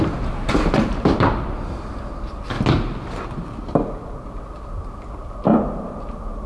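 Irregular knocks and clicks from handling and work, about a dozen spread unevenly, the loudest about three seconds and about five and a half seconds in, over a low steady hum.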